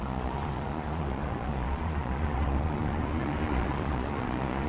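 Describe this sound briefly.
City street traffic noise.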